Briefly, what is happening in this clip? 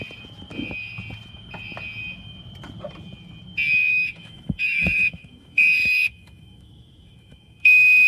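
Home smoke alarms sounding the three-beep evacuation pattern.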